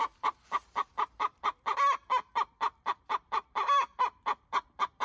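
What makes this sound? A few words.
chicken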